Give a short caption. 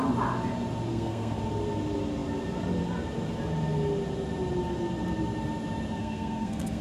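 Kawasaki C151 metro train braking to a stop in the station.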